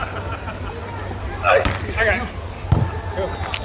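Two sharp slaps of a beach volleyball struck by hand, a little over a second apart, the second louder: a serve and then the pass that receives it, against a near-silent background.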